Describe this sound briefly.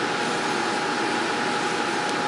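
Steady background hiss with a faint, constant high-pitched hum.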